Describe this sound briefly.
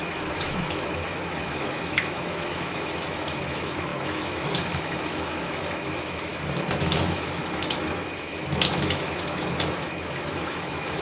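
Shower running steadily, the water spray making an even hiss with small splashes now and then.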